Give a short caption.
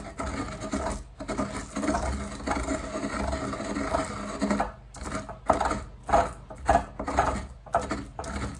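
Wooden pestle grinding umeboshi plum flesh in a ceramic suribachi mortar: continuous, uneven scraping and rubbing of wood against the bowl, with a few brief pauses.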